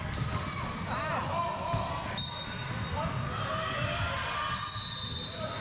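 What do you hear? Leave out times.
Basketballs bouncing on a hardwood gym floor during play, echoing in a large hall, under a steady mix of indistinct players' and spectators' voices. A few short high-pitched squeaks come through now and then.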